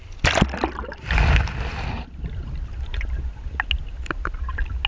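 Seawater splashing over the camera as it goes under the surface, then the muffled underwater sound of moving water: a steady low rumble with scattered small clicks and crackles.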